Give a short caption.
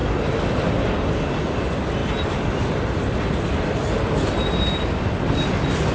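Empty covered hopper cars of a freight grain train rolling past, wheels clicking over the rail joints with faint, brief wheel squeals.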